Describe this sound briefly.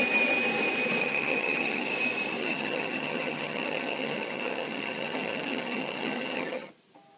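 Built-in coffee grinder of an automatic bean-to-cup coffee machine grinding beans.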